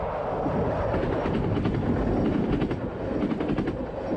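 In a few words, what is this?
train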